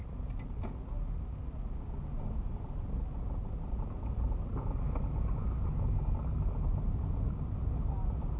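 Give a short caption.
Car engine running with a steady low rumble as the car drives, heard from inside the cabin.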